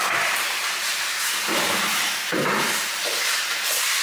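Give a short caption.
Side-by-side refrigerator door being pulled open and a juice carton handled at the door shelves: a few soft knocks and rustles.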